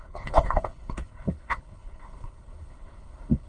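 Homemade slime squeezed and worked by hand, giving sticky squelches and clicking pops. They come thickest about half a second in, then thin out to a few separate pops.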